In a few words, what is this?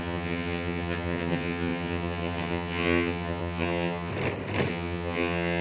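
sewing machine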